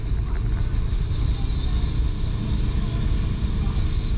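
Motorboat running at speed while towing a wakeboarder: a steady, uneven low rumble of engine and wind on the microphone, with the hiss of the churning wake.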